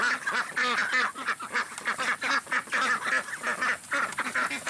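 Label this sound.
farm animals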